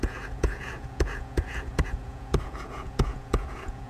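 Stylus writing on a tablet surface: sharp taps about two a second as letters are dotted and started, with short scratchy strokes between them, over a low steady hum.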